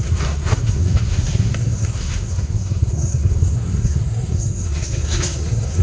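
A steady low rumble under a few short rustles and clicks as the fruit bag on a jackfruit hanging from the trunk is handled, with a faint high steady whine above.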